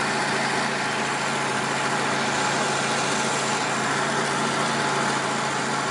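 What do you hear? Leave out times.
BMW 2002's four-cylinder engine with a Weber 32/36 carburetor running cold on high idle, steady.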